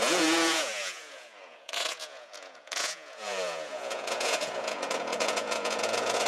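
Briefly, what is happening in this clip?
Small engine of a mini drag-racing trike revving hard over and over, its pitch rising and falling, while the rear slick spins in a smoky burnout.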